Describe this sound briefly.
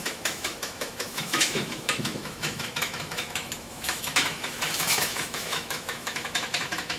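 Two spring-mounted wooden woodpecker toys pecking their way down a wooden dowel pole: a fast, even run of light wooden clicks as each bird bounces on its spring, knocks against the pole and slips a little further down.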